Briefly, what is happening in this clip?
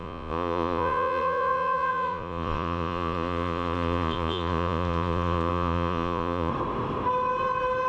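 Bus brakes squealing loudly, a steady horn-like tone.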